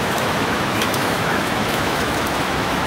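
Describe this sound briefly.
Steady rush of a flowing river: an even hiss of running water, with a few faint ticks.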